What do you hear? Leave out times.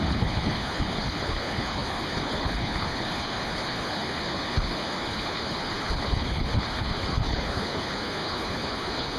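River rapids rushing, a loud, steady roar of whitewater.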